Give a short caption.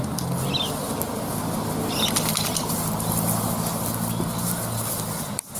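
Outdoor background sound: a steady low hum with a few faint bird chirps.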